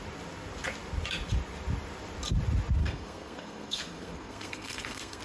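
Metal spoon stirring olive oil into pesto paste in a clay mortar: scattered scrapes and clicks against the clay, with a few low knocks about two and a half seconds in.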